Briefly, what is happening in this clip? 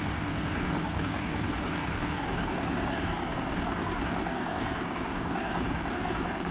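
A small engine running steadily with a fast, even beat. Its pitch and tone change abruptly several times.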